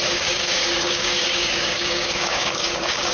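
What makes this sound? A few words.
water tap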